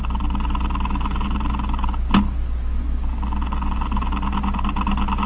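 Cricket trilling in bouts of a couple of seconds with short pauses, a fast buzzing pulse, over a steady low electrical hum. One sharp click about two seconds in.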